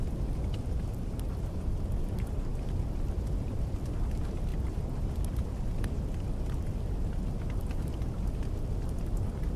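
Steady, dense rain with a deep rumble underneath and scattered sharp drop ticks.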